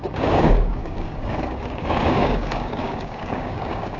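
Trash rustling and crackling in a dumpster (plastic bags and crumpled paper) as someone climbs in and shifts through it. The noise comes in bursts, with a dull thump under the first one about half a second in.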